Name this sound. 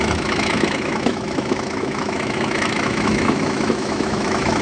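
diesel locomotive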